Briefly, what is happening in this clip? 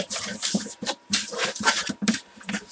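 A cardboard shipping box being torn open by hand: irregular ripping, crackling and scraping of cardboard as the flaps are pulled back and an inner box is slid out.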